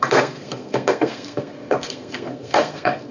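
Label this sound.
potato masher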